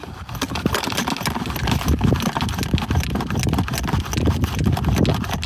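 Plunger-type golf ball washer being pumped up and down by hand, the ball scrubbing through the brushes inside with a rapid clatter that stops suddenly near the end.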